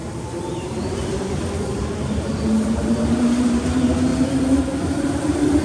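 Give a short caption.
Tobu 10050-series electric train pulling out: its motor whine rises steadily in pitch as it accelerates past.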